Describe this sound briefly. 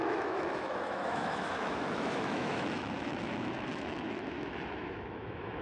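Jet engines of four F/A-18 Super Hornets flying past together: a loud, steady roar that slowly swells and fades.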